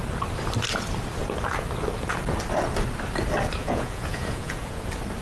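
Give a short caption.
A person chewing and biting food close to the microphone.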